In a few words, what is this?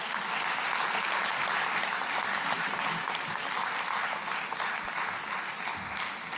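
applause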